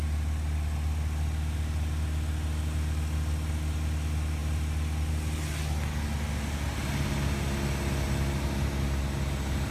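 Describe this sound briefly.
Light aircraft's engine droning steadily, heard from inside the cabin.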